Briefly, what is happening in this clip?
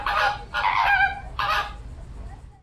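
Flamingo calling.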